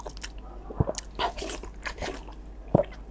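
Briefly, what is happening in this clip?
Close-miked biting and chewing of Chinese pork blood sausage, with irregular short clicks and smacks from the mouth.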